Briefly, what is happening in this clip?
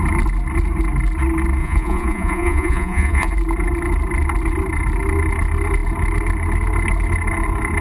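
Steady low rumble of wind and riding noise on a bike-mounted GoPro camera during a mountain-bike ride, with a few brief clicks and rattles.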